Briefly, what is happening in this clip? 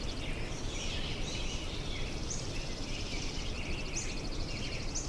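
Birds chirping and singing.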